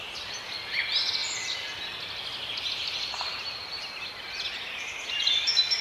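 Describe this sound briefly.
Birds singing outdoors: many quick chirps, trills and short falling whistles overlapping, over a faint steady hiss.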